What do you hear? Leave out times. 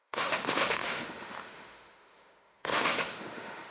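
Vivid Pyrotechnics' Havoc, a 36-shot 30 mm firework cake, firing its closing shots.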